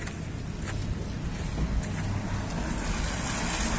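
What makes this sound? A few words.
footsteps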